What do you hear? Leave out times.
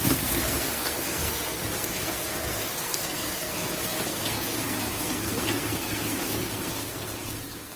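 Steady rain falling onto a wet, puddled walkway.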